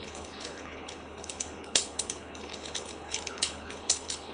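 Thin plastic bag crinkling as it is twisted tight and wound with a rubber band: a run of small crackles and clicks, with one sharper click about two seconds in.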